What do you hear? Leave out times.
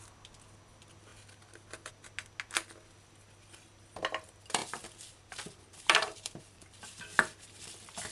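Kitchen knife prying and scraping coconut meat away from the hard shell of a dry coconut: irregular sharp clicks and knocks of the blade against shell and meat, with pieces set down against a stainless steel pot.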